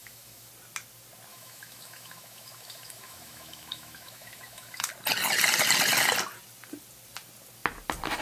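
Water gurgling: faint bubbling, then a loud burst of gurgling lasting about a second, about five seconds in, over a steady low hum.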